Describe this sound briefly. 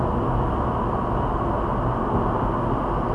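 Steady road noise inside a small city car cruising at motorway speed: tyres on tarmac, wind and engine, heard through the dashcam's microphone. It grows slightly louder over the stretch.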